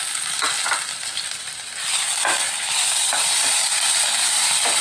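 Crushed ginger and garlic sizzling in hot oil in a nonstick frying pan, stirred with a wooden spatula that clicks against the pan a few times. The sizzle dips briefly, then grows louder about two seconds in as the paste is spread through the oil.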